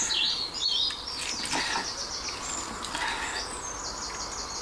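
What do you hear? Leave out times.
Knife slicing a grilled bone-in sirloin steak on a wooden chopping board, the blade knocking and clicking on the board at irregular moments. Birds chirp now and then in the background.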